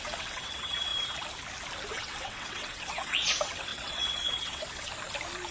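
Steady rushing background hiss with a bird calling: a quick rising whistle about three seconds in, and a thin held whistle twice.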